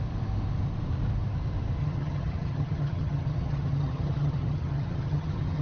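Steady in-cab drone of a Western Star semi truck's diesel engine and tyre and road noise while cruising at highway speed.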